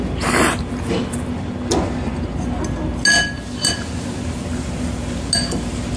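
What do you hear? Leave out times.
Dishes and tableware clinking and being handled at a table, with several short noisy handling sounds.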